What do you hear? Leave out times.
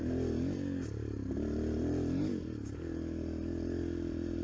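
Yamaha dirt bike engine running under way across rough ground, mostly at a steady pitch.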